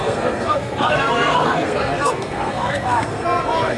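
Indistinct overlapping voices of players and onlookers chattering and calling out, with no words clear.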